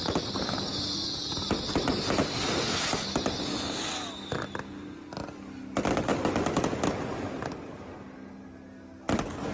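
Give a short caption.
Aerial fireworks bursting.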